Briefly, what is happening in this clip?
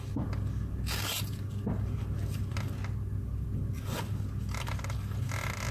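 Hook-and-loop (Velcro) straps on a leg brace being ripped open and pressed shut.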